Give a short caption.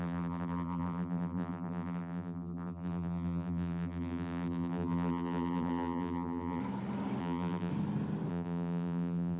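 A pack of race cars and pickup trucks running at racing speed on a short oval, many engines revving and overlapping.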